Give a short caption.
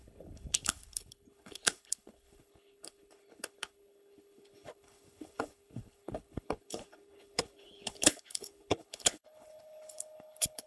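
Hand staple gun firing staples, sharp snaps at irregular intervals, often in quick pairs, as a new cover is fastened to a motorcycle seat.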